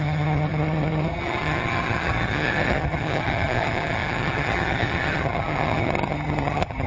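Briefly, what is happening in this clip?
Suzuki RG500's two-stroke square-four engine heard from the rider's seat at race pace, its pitch climbing and falling with the throttle and breaking sharply a few times at gear changes.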